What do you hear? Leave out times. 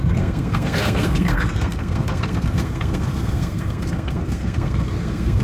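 Vehicle engine running while driving slowly along a rough dirt track, heard from inside the cab, with a few knocks and rattles over bumps.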